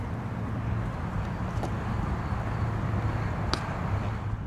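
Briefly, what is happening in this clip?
Wind buffeting the microphone over a low steady hum. A few sharp clicks cut through it.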